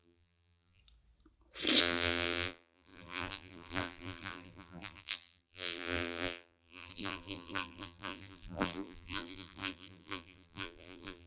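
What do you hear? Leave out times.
Close-miked eating sounds: wet chewing and smacking of spicy stir-fried noodles and enoki mushrooms, with many short clicks throughout.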